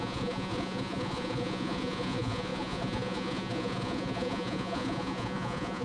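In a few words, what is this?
lathe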